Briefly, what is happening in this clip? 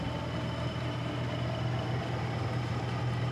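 Diesel engine of a Scania lorry running steadily at low revs as the truck reverses slowly toward a loading dock.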